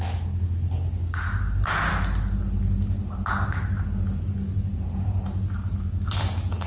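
Himalayan marmot crunching peanuts: a few sharp cracks, the loudest about one and a half seconds in, over a steady low hum.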